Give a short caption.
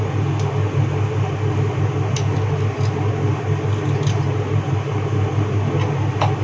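Steady low mechanical hum, with scattered light taps and clinks as palm sugar is sliced with a knife and handled in a stainless steel bowl.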